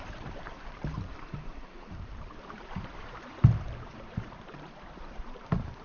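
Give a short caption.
A stream rushing over rocks, a steady wash of water sound.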